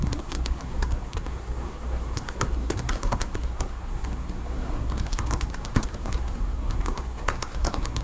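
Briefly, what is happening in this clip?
Typing on a computer keyboard: irregular keystrokes in runs with short pauses, over a low steady hum.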